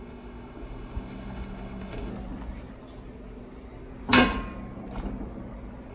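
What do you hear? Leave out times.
Golden beets handled and dropped into a stainless steel pot of boiling water.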